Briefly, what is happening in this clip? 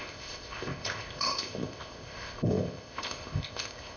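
A metal fork clinking and scraping against a glass bowl and plates, in scattered sharp clicks.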